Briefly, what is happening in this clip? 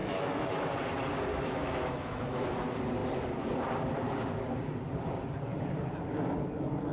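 Jet airliner engines running loud as the aircraft passes close by: a steady roar with several whining fan tones that slowly fall in pitch.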